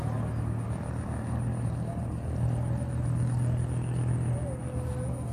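Outdoor ambience: a steady low hum, like distant engine or traffic noise, with faint distant voices.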